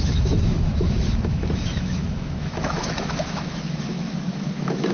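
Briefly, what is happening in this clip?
Steady low rumble of wind buffeting the microphone on a kayak, with scattered light knocks and creaks from the boat and gear.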